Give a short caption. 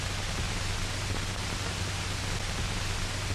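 Steady hiss and low hum of an old 1940s optical film soundtrack, with a few faint, scattered clicks.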